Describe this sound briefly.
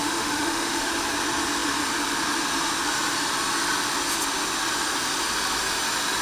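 Xiaomi Mi Robot Vacuum Mop Pro running on standard suction, its fan and brushes giving a steady, even whirring noise as it moves across the floor.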